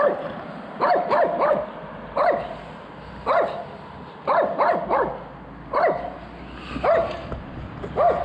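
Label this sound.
dog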